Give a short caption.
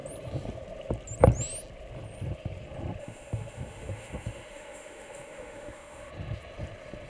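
Underwater sound of spinner dolphins whistling.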